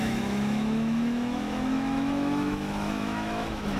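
Infiniti G35 coupe's VQ V6 engine pulling under acceleration, heard from inside the cabin; its note climbs steadily in pitch. It is a test pull on the freshly installed Walbro 485 fuel pump.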